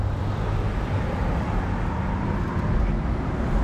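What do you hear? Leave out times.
City road traffic at a busy intersection: a steady rumble of car engines.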